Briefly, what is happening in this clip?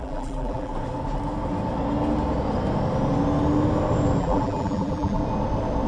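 MAN NL 263 low-floor city bus's diesel engine and drivetrain.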